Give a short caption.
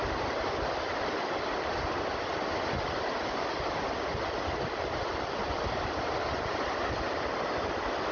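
Waterfall: a dense, steady rush of falling water, with an uneven low rumble underneath.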